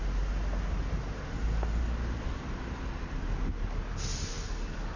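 Street traffic noise: a steady low rumble of vehicles on the road, with a short, sharp hiss about three and a half seconds in.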